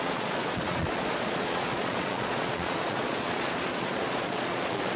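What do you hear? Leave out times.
Hurricane wind and driving rain.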